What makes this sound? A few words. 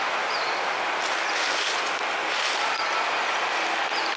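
ambience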